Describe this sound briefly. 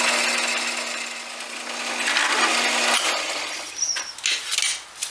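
Drill press running with a letter-S reamer cutting through a 4130 chrome-moly steel tube.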